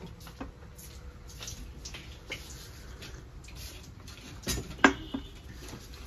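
Scattered light clicks and taps, with one sharper knock that rings briefly a little past halfway.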